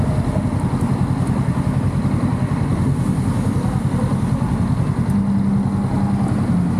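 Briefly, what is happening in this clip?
Honda Rebel 500's parallel-twin engine running at low revs in slow stop-and-go traffic. Its pitch rises and falls a few times as the throttle is rolled on and off.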